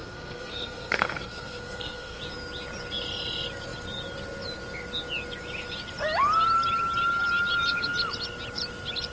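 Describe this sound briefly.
Coyotes howling.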